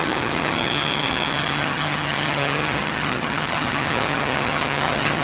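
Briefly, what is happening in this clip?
300-ton hydraulic injection molding machine running with a steady, loud mechanical noise from its hydraulic drive.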